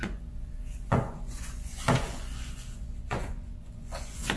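Several short knocks and rubbing as a replacement car radiator is worked down into its mounting grommets, with the two loudest knocks about one and two seconds in.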